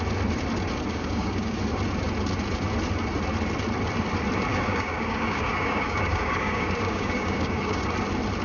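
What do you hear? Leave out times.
A CB radio receiving on AM gives steady static with indistinct, garbled voices coming and going. Under it runs the steady road rumble of a moving vehicle.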